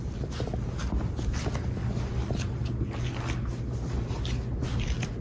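American bully puppies scampering and scuffling on a blanket over a wood floor: irregular soft taps, scratches and claw clicks from their paws.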